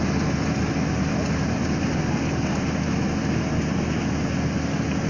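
Kubota DC35 rice combine harvester running steadily while it harvests: a continuous engine drone with the noise of its cutting and threshing machinery.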